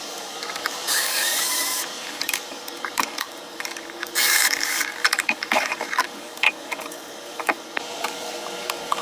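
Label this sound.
cordless screwdriver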